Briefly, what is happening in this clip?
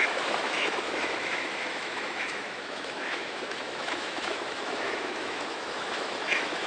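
Mallard ducks quacking in short, repeated calls over the slosh of water as someone wades through shallow flooded timber.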